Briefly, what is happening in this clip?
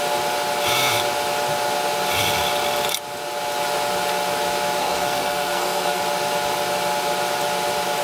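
Suit fabric and lining rustling and rubbing as they are handled at the sewing machine, over a steady hum.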